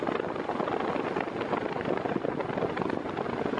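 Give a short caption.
Mondial Turbo Force 8 40 cm, 140 W floor fan running fast with a four-blade propeller fitted in place of its eight-blade one: a steady, loud rush of air from the blades, wavering slightly in level.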